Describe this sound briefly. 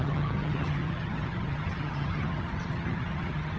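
Outdoor city ambience: a steady rumble of road traffic with faint voices in the distance.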